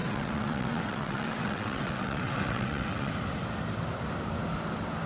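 Steady low engine hum over a haze of outdoor background noise.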